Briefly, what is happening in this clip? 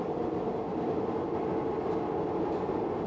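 Metro light-rail train running, heard from inside the passenger car as a steady rumble and rush of wheels and motors.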